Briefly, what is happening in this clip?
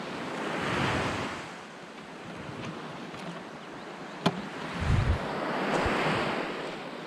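Sea waves washing onto a pebble beach.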